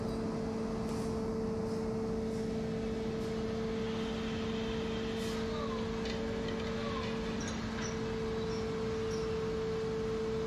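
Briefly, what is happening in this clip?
Fishing trawler's deck machinery and engines running with a loud, steady hum, with a few sharp knocks now and then.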